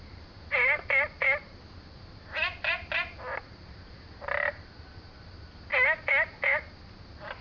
Green House Hostel, Puli Township - Frog chirping
Ecological pool, Frog chirping, Early morning, Crowing sounds
3 September 2015, ~05:00